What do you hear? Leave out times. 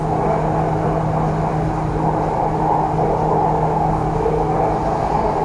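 Bangkok MRT metro train running along its elevated viaduct, heard from inside the carriage: a steady rumble of the train in motion with a constant low hum.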